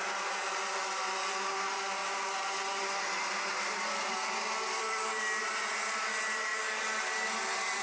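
Several Rotax Max 125cc two-stroke racing kart engines running at speed together, a loud, steady, overlapping engine whine with small shifts in pitch as the karts work through the corners.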